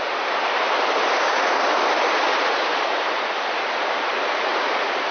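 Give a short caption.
Ocean surf washing onto a sandy beach.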